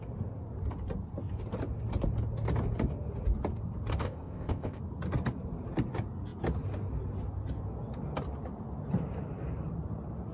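Footsteps and creaks on wooden deck boards: irregular light knocks, about two a second, over a low steady rumble. The knocks thin out near the end.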